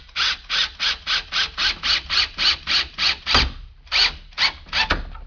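Cordless drill driving a 3-inch wood screw through the chair arm into the back, in short repeated bursts about three a second, that stop about five seconds in once the screw is home.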